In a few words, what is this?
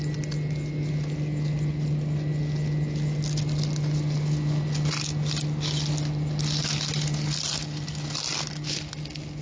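dry leaves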